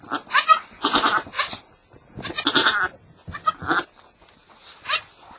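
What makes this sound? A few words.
goat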